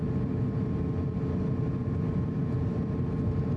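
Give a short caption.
Inside the cabin of an Airbus A350-900 taxiing.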